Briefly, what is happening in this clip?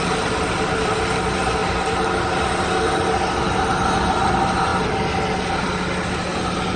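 A motor vehicle engine running steadily, a hum with several steady tones under a noisy background.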